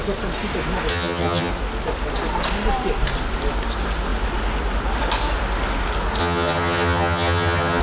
Zarasai, Lithuania, amusement park
Sennheiser Ambeo Smart headset recording in amusement park